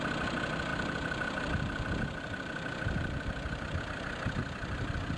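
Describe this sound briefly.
Land Rover Defender's engine idling steadily, with low rumbles and bumps from wind and handling on the microphone.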